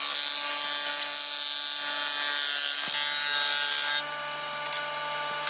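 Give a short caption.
Electric power tool running steadily while working wood: a constant motor whine with a rasping cutting or abrading noise that swells and eases as the tool is pressed against the wood.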